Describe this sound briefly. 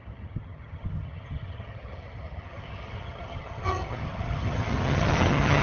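GWR Hitachi Intercity Express Train approaching and passing at speed.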